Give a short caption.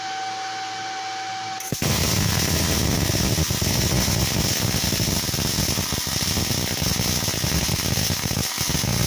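MIG/MAG welding arc with 0.9 mm wire at about 130 A and 18.3 V, a dense, even crackling sizzle while laying a bead.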